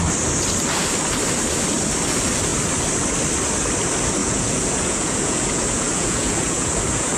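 Steady rushing of a river flowing, with a few faint rustles of tarp fabric being handled about a second in.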